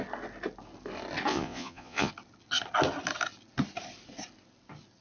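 Handling noise of white Xiaomi over-ear headphones being lifted out of their cardboard box tray: rustling with a series of irregular plastic and cardboard knocks and clicks, the loudest about three seconds in.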